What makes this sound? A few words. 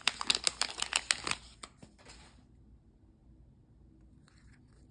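paper handling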